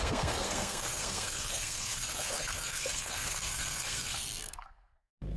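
Steady rush of flowing water, like a fast stream, that stops suddenly about four and a half seconds in.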